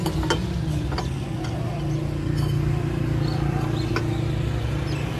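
An engine idling with a steady low hum, with scattered light metallic clicks and taps as a spin-on diesel fuel filter is threaded onto its filter head by hand.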